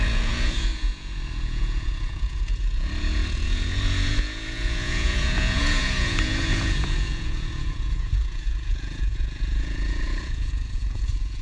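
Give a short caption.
Honda CRF110 pit bike's small single-cylinder four-stroke engine being ridden, revving up and easing off several times as it pulls through the gears, over a heavy low rumble, with a few sharp knocks from the bike on rough ground.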